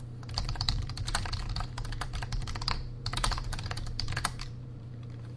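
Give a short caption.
Typing on a full-size backlit computer keyboard.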